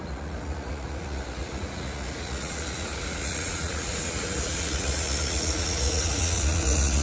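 Low rumble and hiss of a passing vehicle, growing steadily louder as it approaches.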